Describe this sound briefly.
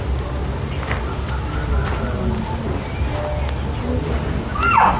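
Steady, high-pitched insect chorus of crickets, with faint chirping calls in the background.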